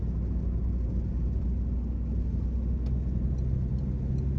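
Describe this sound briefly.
A car driving: a steady low engine and road rumble.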